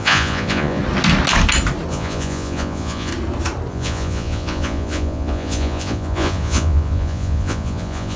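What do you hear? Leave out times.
Soft irregular clicks and steps of someone walking through rooms with a phone in hand.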